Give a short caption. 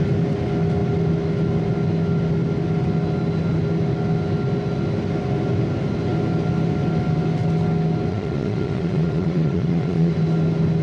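Jet airliner's underwing engines at takeoff power heard from inside the cabin during the takeoff run and climb-out. A loud, steady roar carries several even humming tones.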